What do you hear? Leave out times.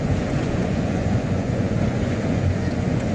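Steady rush of fast-flowing river water pouring out through a concrete sluice outlet, with wind buffeting the microphone.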